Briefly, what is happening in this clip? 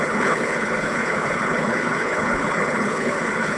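Television static: a steady, loud hiss of white noise.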